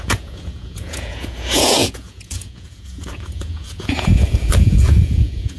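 Hands at work on a paper-craft card: a few light taps, one short tearing rasp about one and a half seconds in, typical of adhesive foam dots being peeled off their backing sheet, then low bumps and rustling of paper on the tabletop near the end.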